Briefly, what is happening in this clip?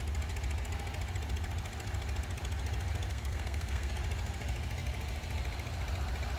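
Antique tractor engine running with a steady, fast, even putting over a low rumble.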